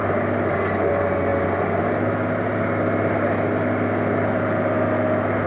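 Heavy diesel engine running at steady revs, the crawler excavator working as it loads soil into a dump truck.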